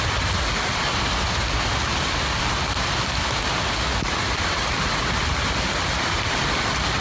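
Steady rain falling on open water, an even hiss of many drops, with a few separate ticks of single drops and one sharper tick a little after three and a half seconds in.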